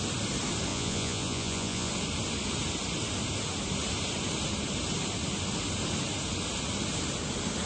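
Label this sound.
dam outflow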